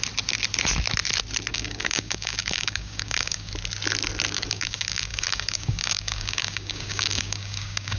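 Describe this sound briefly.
Shards of broken glass handled and rubbed between the fingers close to the microphones: a dense, irregular run of small sharp clicks and scratchy crackles.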